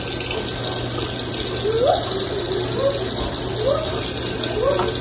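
Kitchen tap running steadily into a stainless steel sink.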